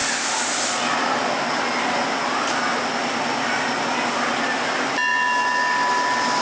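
Diesel passenger train standing at a station platform with its engine running: a steady rumble and hiss. A short, sharp hiss comes right at the start, and a steady high tone of several pitches together sets in about four and a half seconds in.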